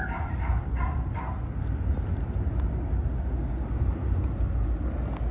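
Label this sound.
dog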